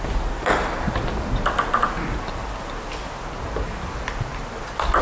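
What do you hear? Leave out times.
Table tennis ball clicking against bat and table.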